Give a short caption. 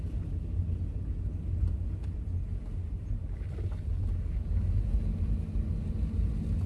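Car engine and road noise heard from inside the cabin while driving, a steady low rumble whose engine pitch shifts now and then.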